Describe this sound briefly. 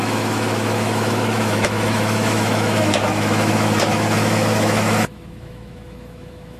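Farm tractor engines and a forage harvester running steadily during corn silage chopping, heard in several shots whose sound changes abruptly at each cut.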